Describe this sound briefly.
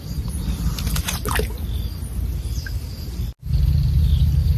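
Birds chirping and calling, with a few short falling call notes, over a steady low rumble.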